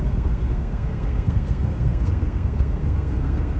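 Car driving slowly, a steady low rumble of engine and tyre noise with a few faint ticks.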